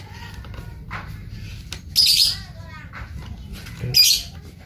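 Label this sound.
bird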